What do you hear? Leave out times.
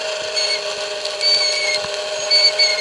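Electric rotisserie motor turning a kontosouvli spit over charcoal, with a steady hum and a short high squeak repeating at an even pace as the spit turns.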